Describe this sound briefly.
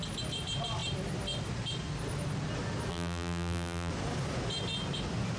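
Steady low rumble of roadside traffic.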